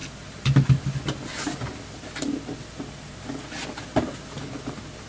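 A cardboard shipping box being opened and handled: a scatter of taps, knocks and scrapes of cardboard, with a short rasp about a second in as the tape is cut.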